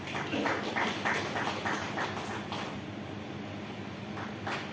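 An audience clapping together in a steady rhythm, about three claps a second, as diplomas are handed out. The clapping pauses for over a second, then picks up again near the end.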